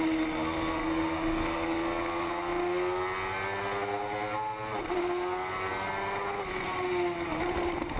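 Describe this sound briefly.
600 cc racing motorcycle engine running hard at high revs, its pitch swelling and dipping slowly with the throttle.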